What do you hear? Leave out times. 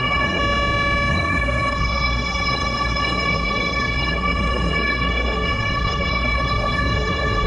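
Train running on its rails, a steady low rumble heard from inside the carriage, with scattered clicks.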